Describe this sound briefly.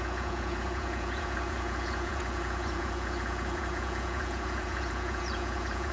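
A vehicle engine idling steadily, an even low hum.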